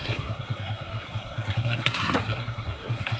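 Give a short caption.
Water sloshing and splashing as several people wade and grope for fish in muddy shallow water, with a few brief sharp splashes, over a steady low hum.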